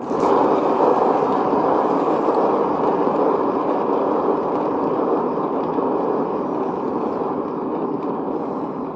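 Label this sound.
turntable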